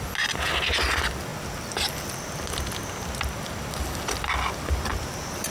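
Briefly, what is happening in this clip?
Metal spoon scraping and clicking against a stainless steel mess tin while scooping baked mussels in their shells: scattered short clicks.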